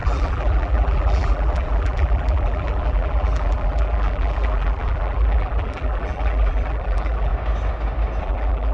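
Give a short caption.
Diesel-hauled train passing.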